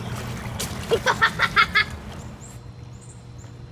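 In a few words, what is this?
animal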